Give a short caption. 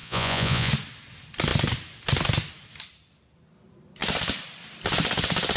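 Suppressed 9mm Ingram MAC-11 submachine gun firing full-auto in short rapid bursts, about eight in all.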